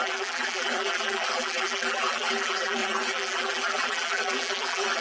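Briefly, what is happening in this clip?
Steady rushing of water over the rocks of a fast stream, played through a TV speaker.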